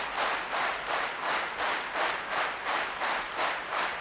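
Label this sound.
crowd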